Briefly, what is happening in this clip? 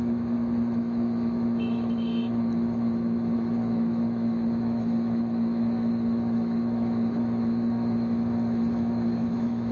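Motorcycle engine running steadily at cruising speed, heard from the rider's seat: a steady drone that holds one pitch, with no gear changes.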